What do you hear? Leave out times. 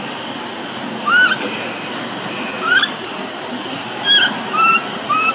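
Baby macaque crying.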